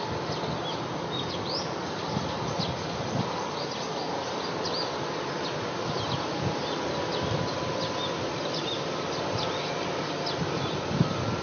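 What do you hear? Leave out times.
Countryside ambience: a steady background hiss with many short, high chirps scattered throughout, and a few faint thin tones now and then.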